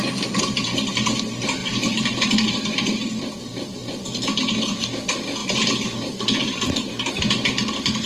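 Cassette tape playing back through a Sanyo portable boombox's speakers: a steady, noisy wash of sound with no clear tune or voice.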